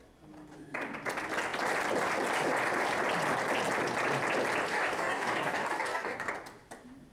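Audience applauding. The clapping starts about half a second in, holds steady, and dies away near the end.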